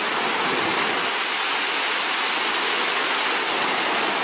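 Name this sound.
river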